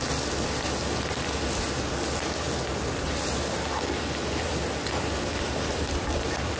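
Shredded cabbage and spices sizzling in oil in a nonstick kadhai as a wooden spatula stirs them: the masala is being fried into the cabbage. A few sharp clicks of the spatula against the pan stand out, one a little under two and a half seconds in.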